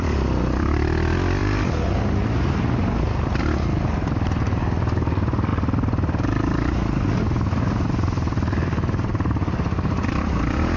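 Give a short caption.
Yamaha YFZ450R ATV's single-cylinder four-stroke engine racing.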